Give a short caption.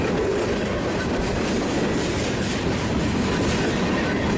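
Freight cars of a long mixed train (tank cars, autoracks, covered hoppers) rolling steadily past close by: a loud continuous rumble of wheels on rail with repeated clickety-clack from the wheels crossing rail joints.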